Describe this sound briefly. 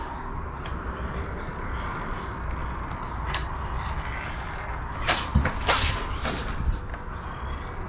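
Caulking gun being squeezed to lay a bead of silicone along a wall-floor joint: irregular clicks and creaks from the trigger and plunger, with a few louder knocks, over a low steady rumble.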